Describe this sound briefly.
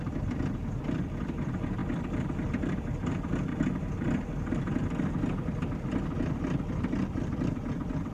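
Military truck engine idling steadily, an even low rumble with no launches or blasts.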